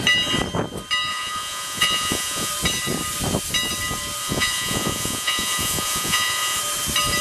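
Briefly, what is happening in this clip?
Steam locomotive Canadian National 2-6-0 #89 moving slowly with its cylinder cocks open: steam hissing out.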